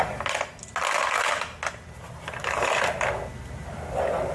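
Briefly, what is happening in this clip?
Many marbles rolling and clattering down carved wooden wavy tracks, in a dense, continuous rattle.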